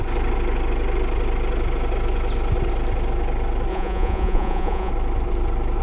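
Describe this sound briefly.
A vehicle engine idling steadily.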